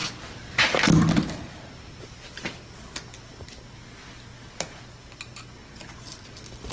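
A metal pick clicking and scraping as it pries at the red plastic port plug in a FASS fuel pump housing. There is one loud knock about a second in, then a few small scattered clicks.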